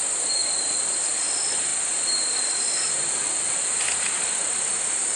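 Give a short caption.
Steady high-pitched chorus of crickets and other insects in the grass, with a few faint bird chirps.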